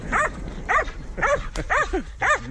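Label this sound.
dog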